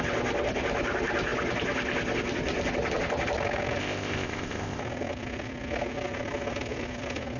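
Cloth rubbing briskly over the upper of an Asics Ultrezza 2 football boot, wiping off leftover shoe cream with rapid strokes. The rubbing is loudest in the first half and turns softer about halfway through.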